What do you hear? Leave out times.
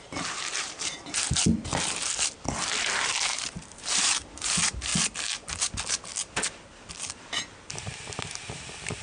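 Irregular rustling, crinkling and rubbing, with scattered small clicks and knocks, coming in short uneven bursts.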